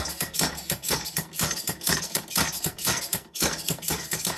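Slide hammer with a seal puller being worked rapidly back and forth, repeated sharp clacks several a second, to pull a stuck oil seal out of a 1959 10 hp Evinrude outboard's lower-unit bearing carrier.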